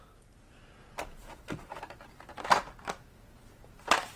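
A handful of short, sharp clicks and taps of plastic-blister card packages of die-cast toy cars being handled and pulled from a cardboard case.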